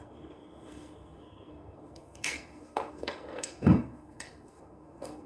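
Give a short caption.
Felt-tip markers and paper being handled on a wooden tabletop: a few short clicks and knocks as markers are picked up and set down.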